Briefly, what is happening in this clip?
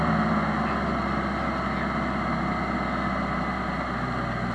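Single-engine light airplane's piston engine and propeller running steadily, heard from inside the cockpit.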